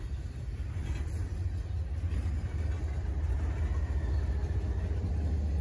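GE ES44DC diesel locomotive, running as the rear distributed-power unit of an intermodal train, passing close with its 12-cylinder GEVO engine giving a deep steady drone. The drone swells about two and a half seconds in as the locomotive comes by.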